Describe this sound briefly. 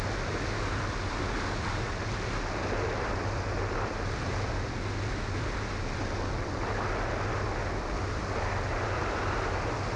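Steady in-flight noise of an ultralight float trike heard from a camera on its wing: a loud, deep rumble with a broad rush above it, unchanging throughout.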